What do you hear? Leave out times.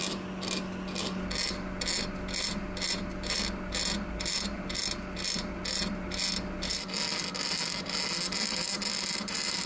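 Manual lathe running while a single-point tool cuts a thread on a brass bolt.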